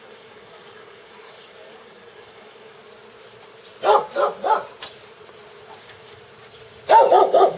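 A dog barks three times about halfway through, then again in a quick run of four or five barks near the end. Under it runs a steady hum of bees buzzing.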